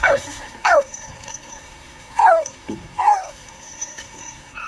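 Yorkshire terrier puppy whining and yipping during play, about six short, high-pitched calls, each sliding sharply down in pitch.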